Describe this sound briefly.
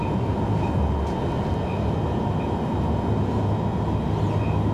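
Inside a Singapore MRT train running between stations.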